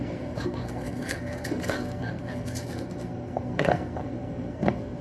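Light handling sounds from food preparation: a few scattered clicks and knocks of utensils and dishes, the loudest two a little past the middle, over a steady low hum.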